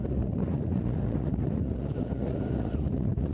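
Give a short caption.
Wind blasting over a skydiver's helmet-camera microphone during the jump, a loud, steady roar with only brief dips.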